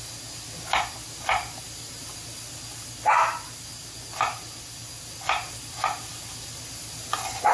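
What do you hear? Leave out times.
Kitchen knife cutting through peeled raw potatoes and knocking on a wooden cutting board.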